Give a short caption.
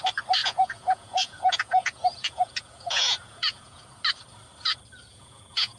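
Small bitterns (cò lép and cò lửa) calling, the lure sound used for night netting.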